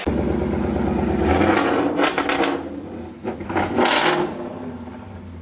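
Ford Mustang's engine running at the exhaust, revved twice: one blip about one and a half seconds in and another about three and a half seconds in, falling back to idle between and after.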